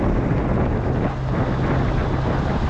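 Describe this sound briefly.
Steady drone of a moving vehicle's engine and road noise.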